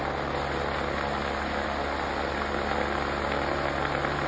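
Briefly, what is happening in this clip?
Polaris 1,000 cc four-stroke two-cylinder ATV engine, converted for aircraft use, running steadily on a test stand.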